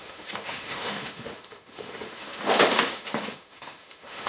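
Flexible aluminium foil ducting crinkling and rustling as it is pushed through a fabric vent port, with louder bursts about three seconds in and again near the end.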